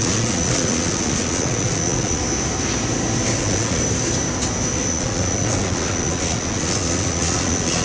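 Snack pellet production line machinery running steadily, a continuous mechanical drone with a steady high whine over a low hum.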